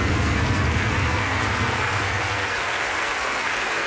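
Audience applauding steadily, with a low rumble underneath that fades out about halfway through.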